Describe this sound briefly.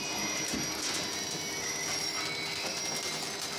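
Detergent soap bar packing machine running.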